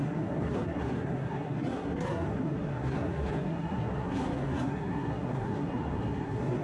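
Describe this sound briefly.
Tatra T3E tram, a car with thyristor pulse control, running along the track with a steady rolling rumble and occasional sharp knocks over rail joints.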